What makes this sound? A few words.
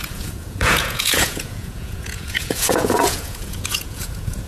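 hatchet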